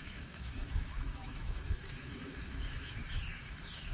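Steady insect chorus, a continuous shrill trill, with an irregular low rumble beneath it.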